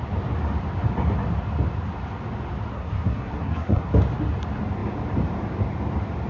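Tobu 50090-series electric train running on the line: a steady low rumble of wheels on rail, with a few short knocks from rail joints, the clearest a little past the middle.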